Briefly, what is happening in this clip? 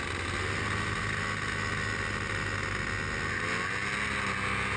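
Paramotor engine and propeller running steadily in flight.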